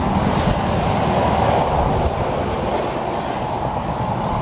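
Tractor-trailer passing at highway speed: a steady roar of tyres and engine with a tyre hum that is strongest a second or two in and eases as the truck moves off.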